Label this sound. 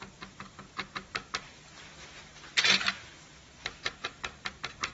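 cotton swab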